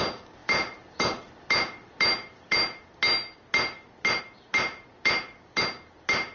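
Hammer blows on a hot steel billet on an anvil, struck steadily about twice a second, each blow with a short bright ring from the anvil. The billet is being hammered at forge-welding heat.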